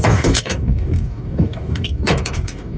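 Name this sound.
wind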